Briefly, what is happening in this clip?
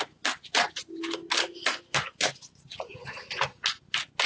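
A tarot deck being shuffled by hand.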